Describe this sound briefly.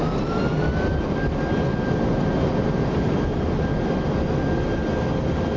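Airbus A330 on its landing rollout, heard from the cockpit: a steady, loud rumble of engines, airflow and runway.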